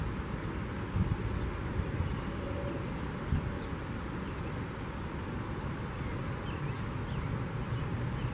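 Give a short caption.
Outdoor ambience: a steady low rumble and hiss.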